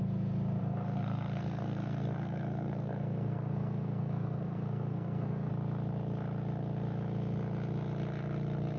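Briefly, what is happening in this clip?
2017 Harley-Davidson Road Glide Special's Milwaukee-Eight 107 V-twin running steadily at highway cruising speed. A rush of wind and road noise swells up several times over the engine note.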